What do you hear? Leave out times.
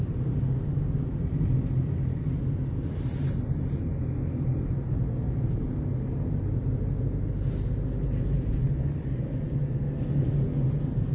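Car engine and road noise heard from inside the cabin while driving, a steady low rumble.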